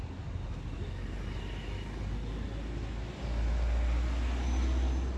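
Street traffic going by, a steady wash of road noise, with a louder low rumble for about two seconds starting a little past halfway through.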